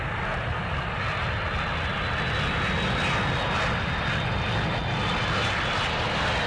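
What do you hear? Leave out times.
Airbus A330 airliner's twin turbofan engines flying low past on landing approach.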